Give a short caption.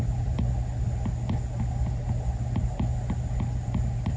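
Apple Pencil 2 tip tapping and sketching on the iPad Pro's glass screen: many short, soft taps at an uneven pace. A steady low hum sits beneath them.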